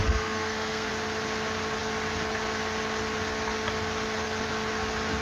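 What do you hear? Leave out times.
Steady low electrical hum over faint hiss.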